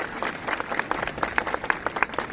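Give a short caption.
Crowd applauding: many hands clapping at once.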